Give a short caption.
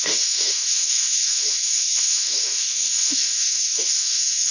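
Minced pork sizzling in a metal wok as it is stir-fried, the metal spatula scraping and knocking against the pan again and again over a steady high hiss of frying.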